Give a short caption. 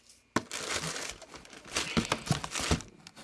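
Cardboard packaging and plastic wrap rustling and crinkling in irregular bursts, with a few knocks, as a boxed air compressor is pulled out of its shipping carton.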